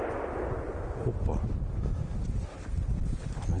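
Distant gunshot, its rolling report echoing and fading over about a second and a half. A low rumble runs beneath.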